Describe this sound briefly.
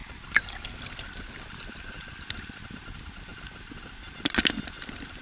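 Kayak paddling with the camera at the waterline: a steady faint hiss.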